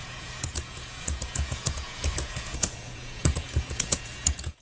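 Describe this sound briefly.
Typing on a computer keyboard.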